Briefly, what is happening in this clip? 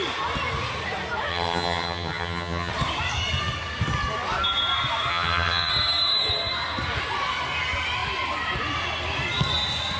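Din of a busy indoor volleyball hall: many overlapping voices and shouts from players and spectators, a volleyball being struck now and then, and repeated short high squeaks of shoes on the court floor, all echoing in the large hall.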